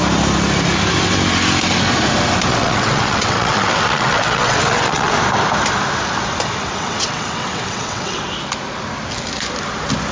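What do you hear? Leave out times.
Voices talking over road traffic, with vehicles passing.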